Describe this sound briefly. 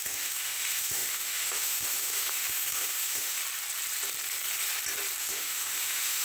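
Diced raw potatoes sizzling in hot oil in a kadhai, freshly added.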